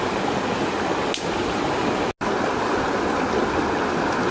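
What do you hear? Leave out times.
A shallow river rushing over rocks in a steady wash.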